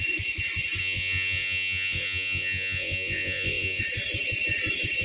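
Vehicle engine running at low, steady revs, a rapid even pulse, with a steady high-pitched whine above it.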